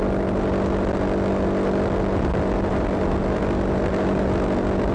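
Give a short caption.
Vehicle engine running steadily at cruising speed over low road rumble.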